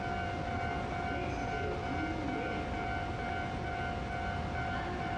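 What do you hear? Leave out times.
Electric train stopped at a platform, its onboard equipment giving a steady, unchanging high whine over a low rumble.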